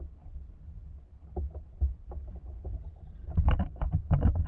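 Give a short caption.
Choppy water slapping and knocking against a fishing kayak's hull, with wind rumbling on the microphone. The knocks come irregularly throughout.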